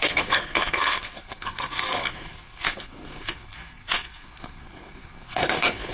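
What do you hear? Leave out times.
Handling noise at a workbench: a drill body with a wooden block and a white plastic tube being picked up and moved, giving scattered scrapes, rustles and clicks with several sharp knocks.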